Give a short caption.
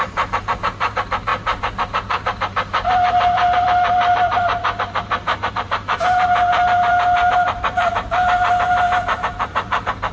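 Recorded exhaust of the Ffestiniog Railway's narrow gauge steam locomotive 'Prince', played through the DCC sound decoder and speaker of a model locomotive: steady, rapid chuffing while running.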